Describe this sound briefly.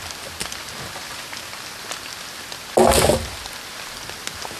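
Cut wooden poles thrown down onto a pile of other poles, landing with hard clattering knocks.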